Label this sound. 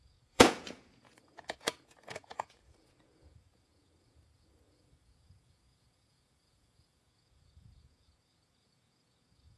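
rifle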